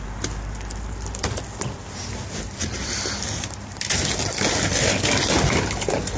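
Thin sheet of ice over a puddle of water cracking as a hand breaks it and lifts a slab out. A few faint ticks come first, then about four seconds in a loud run of crackling and snapping.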